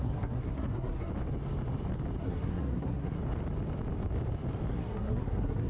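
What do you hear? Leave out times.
Motorcycle engine running steadily while riding on the road, with wind rushing over the bike-mounted microphone.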